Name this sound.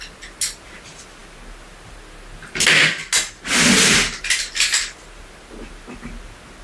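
staple gun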